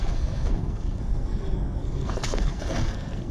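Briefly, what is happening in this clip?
Water splashing and sloshing around a kayak in short, scattered bursts.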